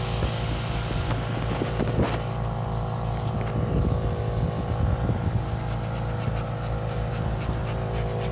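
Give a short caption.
A motor engine runs steadily, with an even low pulse under a hum of several fixed tones.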